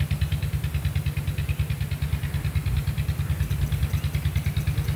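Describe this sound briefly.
A stationary engine running steadily with an even, rapid beat.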